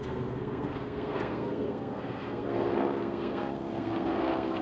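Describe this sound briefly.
Pratt & Whitney radial piston engines of vintage propeller warbirds flying past.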